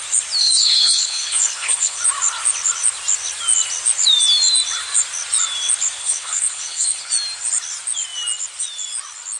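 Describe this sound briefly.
Outdoor nature ambience.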